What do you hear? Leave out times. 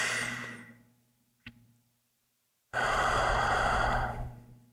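A man's slow, deep sleep breathing close to the microphone.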